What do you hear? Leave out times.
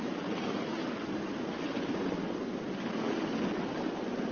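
Seahawk helicopter hovering close by during a vertical replenishment at sea. Its rotors and turbines make a loud, steady din, mixed with wind and sea noise.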